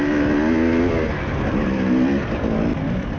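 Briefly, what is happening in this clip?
Enduro dirt bike's engine running under way over rough trail, a steady mix of engine and riding noise.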